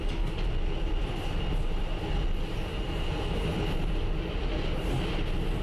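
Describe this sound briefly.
Loud, steady rumble and rail noise of a moving Amtrak passenger train heard from inside the car, with a steady high-pitched whine over it.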